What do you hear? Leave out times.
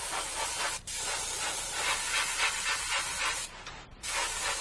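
Suction-fed airbrush spraying spirit stain.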